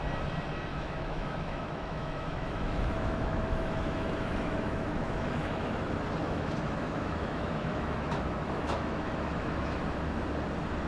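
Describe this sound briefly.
Jet engine noise from a Boeing 747-8 climbing out after takeoff: a steady rumble with a few faint whining tones.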